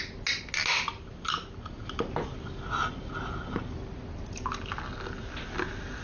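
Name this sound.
can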